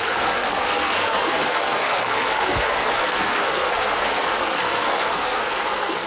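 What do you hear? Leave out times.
Rushing, splashing water like a fountain or stream.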